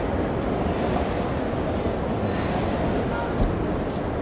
zurich main station, hall
recorded june 16, 2008. - project: "hasenbrot - a private sound diary"
Zurich, Switzerland